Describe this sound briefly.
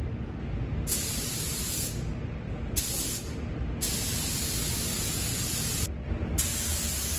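Compressed-air gravity-feed spray gun hissing as blue acrylic paint goes onto truck cab doors, over a steady rush of air.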